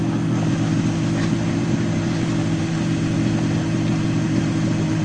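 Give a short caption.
Snowmobile engine running steadily at a constant pitch.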